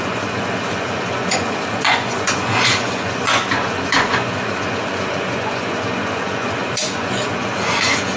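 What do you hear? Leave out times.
A metal spoon clinking and scraping against a pan and plate as chicken curry is served out: about ten separate clinks.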